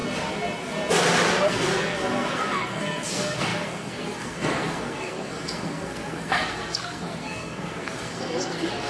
The Home Depot Emeryville 3.
The Home Depot Emeryville